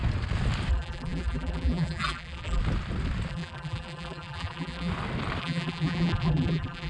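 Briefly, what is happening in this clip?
Wind buffeting the microphone, a steady low rumble.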